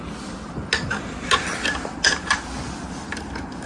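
A handful of sharp clicks and taps, about five, the loudest a little past the middle, as a small portable air compressor is grabbed and shifted by hand.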